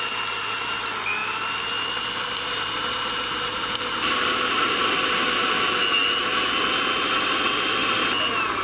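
Electric blender motor running steadily as it purées pomegranate seeds into juice, a whirring whine that gets a little louder about halfway. It spins down near the end.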